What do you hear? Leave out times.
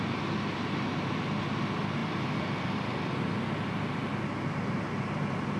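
Light propeller aircraft's engine and propeller droning steadily, as heard from inside the cockpit in cruise flight.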